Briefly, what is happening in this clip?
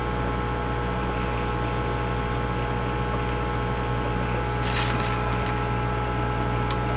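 Steady electrical hum throughout.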